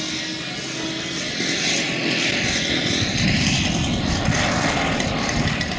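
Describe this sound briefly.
Engine and propeller of a radio-controlled scale Cessna 150 model running as it comes in to land and touches down.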